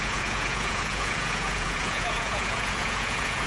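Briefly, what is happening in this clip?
Heavy diesel engine running steadily under a crane lift.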